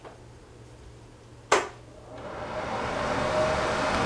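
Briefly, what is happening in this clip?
Hampton Bay ceiling exhaust fan switched on.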